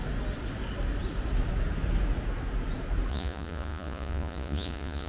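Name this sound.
bird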